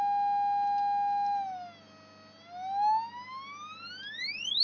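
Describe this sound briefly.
A test tone from a signal generator played through a pair of small 32-ohm passive speakers driven by a simple three-transistor audio amplifier.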